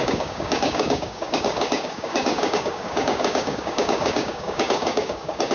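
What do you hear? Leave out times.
WAP-7 electric locomotive horn sounding in several blasts.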